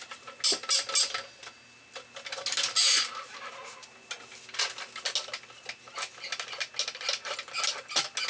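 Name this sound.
impact wrench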